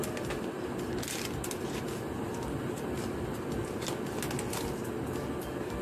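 Steady low rumbling background noise, with a few short, sharp crackles of plastic packaging as an antigen test kit's swab and pouch are unwrapped by hand.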